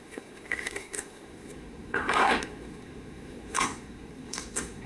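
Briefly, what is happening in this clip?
Hands squeezing and pulling slime and handling a plastic egg-shaped container of clear green slime: separate sticky clicks and pops with quiet between them.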